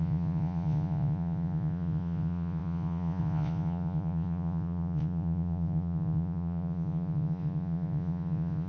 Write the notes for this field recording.
air vent located at street level blasting very hot air from the basement (very likely from laundry of the hotel), making constant hum. the grating of the vent expands in the hot air stream, bends and crackles.